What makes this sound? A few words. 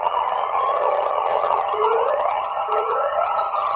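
police siren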